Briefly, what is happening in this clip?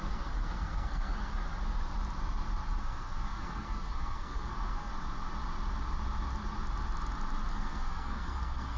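Light aircraft's piston engine and propeller droning steadily at cruise power, heard from the cockpit.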